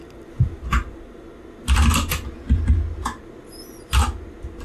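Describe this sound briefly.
Computer keyboard typing in short irregular bursts of keystrokes.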